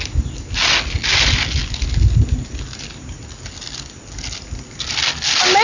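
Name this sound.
ambience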